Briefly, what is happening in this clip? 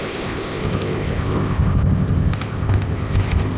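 Engine and road noise heard from inside the red Thonglor passenger bus while it is moving. The engine note rises and falls several times as the bus pulls away and slows, over a constant rumble and a faint steady whine.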